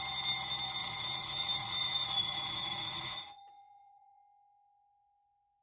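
Simplex 2901-9723 6-inch fire alarm bell ringing continuously in alarm, set off by the activated smoke detector. It cuts off abruptly about three and a half seconds in, leaving one clear tone from the gong that fades away over the next couple of seconds.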